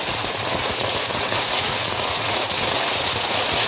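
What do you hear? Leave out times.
A long string of firecrackers going off in a dense, continuous rapid crackle.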